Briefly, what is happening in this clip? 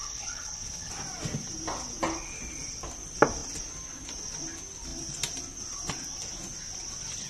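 Steady high-pitched chirring of insects, likely crickets, with scattered light knocks and clatter and faint distant voices over it.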